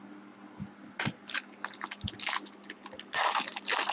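A foil trading-card pack being torn open and its wrapper crinkled by hand: a run of quick crackling rustles starting about a second in and loudest near the end.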